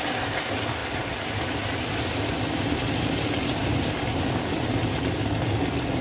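Frying pan of aubergine slices sizzling and bubbling as tomato sauce is poured in from a pot, a steady hiss.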